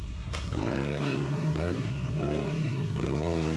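Harley-Davidson motorcycle engine being revved up and down over and over in quick waves during a stunt, then held climbing steadily near the end.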